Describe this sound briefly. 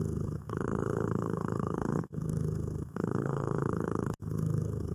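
Domestic cat purring steadily.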